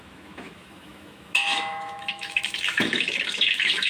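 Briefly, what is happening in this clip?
Whole spices (cinnamon stick, cardamom pods, cloves) frying in hot oil in a large wok.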